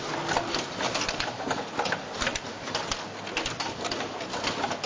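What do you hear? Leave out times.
Automated soldering machine running: pneumatic actuators and component handling make many sharp, irregular clicks and clatters over a steady machinery noise.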